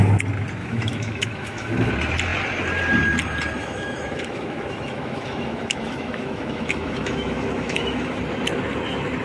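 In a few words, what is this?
truck engine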